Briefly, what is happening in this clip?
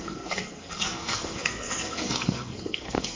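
Fork and spoon clicking and scraping on a plate while a dog eats from them, with small scattered clicks and the dog's eating noises.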